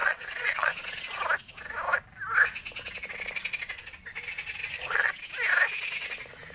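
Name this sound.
frog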